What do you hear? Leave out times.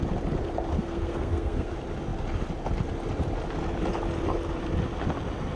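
Wind buffeting a handlebar-mounted camera's microphone over the rumble of an electric handbike-powered wheelchair rolling over bumpy grass.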